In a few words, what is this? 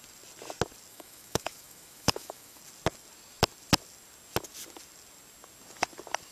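clicks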